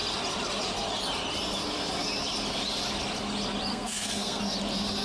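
Electric multiple unit train approaching along a station platform, a faint steady hum under birds chirping, with a short hiss about four seconds in.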